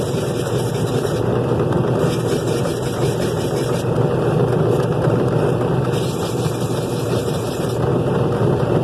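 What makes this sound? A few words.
drill press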